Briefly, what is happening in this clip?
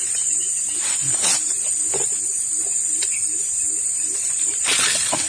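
Steady high-pitched chorus of insects (crickets or cicadas) in swamp vegetation.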